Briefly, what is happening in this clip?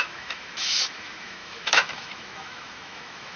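Folding aluminium camp table being assembled.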